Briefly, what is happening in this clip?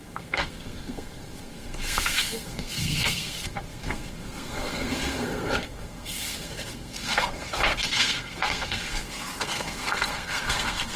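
A sheet of paper rustling and sliding on a cutting mat as it is folded and creased by hand, in irregular bursts with a few sharp clicks.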